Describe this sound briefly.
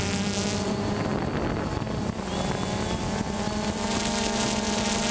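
Quadcopter drone's electric motors and propellers buzzing steadily in flight.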